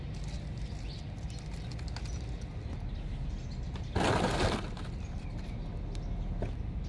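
A short, loud crackle of dry palm fronds, about halfway through, over a steady low rumble.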